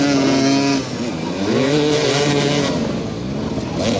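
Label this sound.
motorcycle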